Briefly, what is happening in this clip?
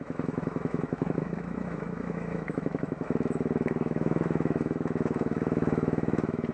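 Dirt bike engine running at an even, low pace as the bike picks its way up a rocky trail.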